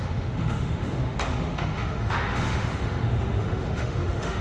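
Gym room noise: a steady low rumble with a few sharp knocks, about one and a half seconds in, around two and a half seconds in and near the end, during a barbell bench press.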